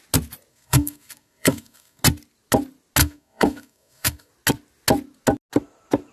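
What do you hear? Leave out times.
Machete chopping green bamboo poles.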